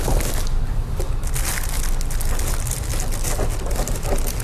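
Clear plastic packaging bag crinkling and rustling as the turntable inside it is handled and unwrapped, an irregular run of small crackles.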